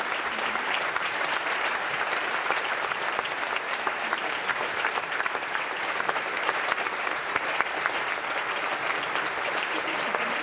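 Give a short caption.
Large theatre audience applauding: dense, steady clapping for the dancers' bows.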